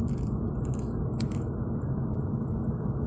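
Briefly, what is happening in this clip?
Steady low rumble of a car's engine and tyres heard from inside the cabin while driving.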